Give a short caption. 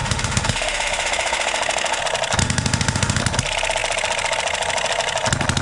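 Enjomor 6cc single-cylinder four-stroke hit-and-miss model engine running too rich.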